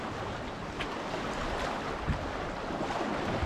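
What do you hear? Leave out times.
Sea water splashing and lapping around a kayak, with wind buffeting the microphone.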